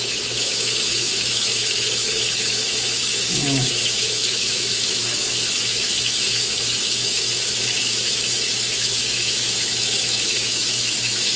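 Water running steadily from a faucet into a sink.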